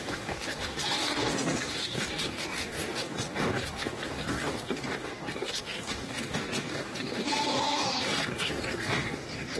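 Zwartbles lambs bleating twice, once about half a second in and again near the end, over quick soft clicks and sucking noises as they suckle at feeding bottles.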